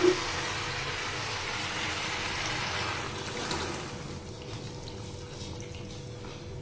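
Water poured from a jug into a hot kadai of spiced chicken and potatoes for chicken curry: a steady pouring hiss for about four seconds that then stops, opened by a brief metallic clink of the spatula against the pan.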